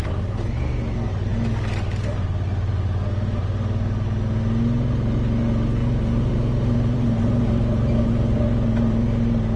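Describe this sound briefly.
Side-by-side UTV engine running steadily at low speed while the machine climbs a steep dirt trail, its pitch rising and falling a little with the throttle. There are a few brief clicks along the way.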